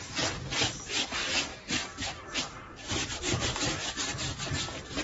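A sponge scrubbing cleaning foam over a painted leather sneaker: faint, quick back-and-forth rubbing strokes, about three a second.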